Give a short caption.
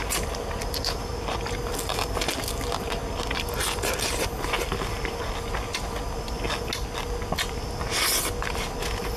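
A person eating by hand close to the microphone, chewing and biting into raw shallots, rice and roasted fish, with many small mouth clicks and a few louder crunches.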